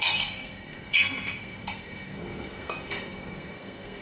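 Ceramic espresso cup clinking against the metal drip tray of an espresso machine as it is set in place: two sharp, ringing clinks in the first second and a half, then a few lighter taps, over a low steady hum.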